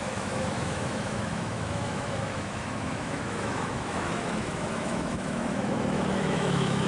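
Strong wind blowing across the microphone as a steady rumbling rush. A low engine hum grows louder near the end.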